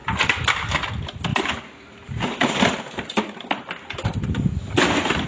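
Plastic toys clattering and knocking against each other and the sides of a plastic storage bin as they are dropped in and shuffled about: an irregular run of clacks with a short pause about two seconds in.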